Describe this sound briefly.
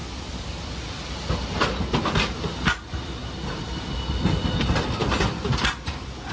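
Hiroden Green Mover LEX low-floor tram rolling past over the rail joints and points.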